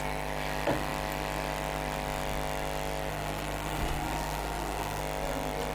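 Steady electrical hum made of many even tones, with one sharp click about a second in and a faint knock about four seconds in.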